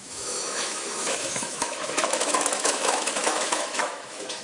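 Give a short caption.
Handling noise of a camera being picked up and moved.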